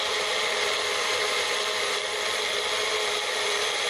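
Magic Bullet personal blender running steadily at full speed, blending a smoothie of frozen banana and frozen kale.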